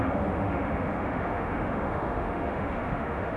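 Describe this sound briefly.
Jet engines of an Airbus airliner climbing out after takeoff, a steady rumble that fades as the aircraft draws away. The higher part of the sound dies away first.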